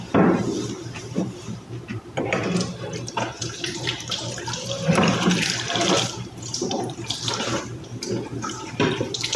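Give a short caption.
Dishes being washed by hand at a kitchen sink: tap water running on and off in stretches, with a few knocks of dishes against the sink.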